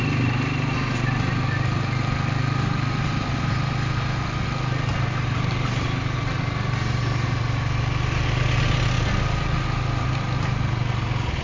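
Motorcycle engine running steadily, heard from the rider's seat; it eases off briefly near the end, then picks up again.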